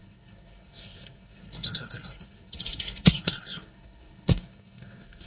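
Birds chirping and whistling, with two car doors of a Hindustan Ambassador shut with a thud one after the other, the first a little before three seconds in and the second about a second later.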